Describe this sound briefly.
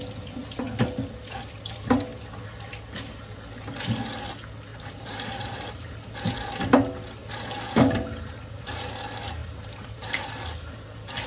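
Kitchen faucet running a thin steady stream into a stainless steel sink.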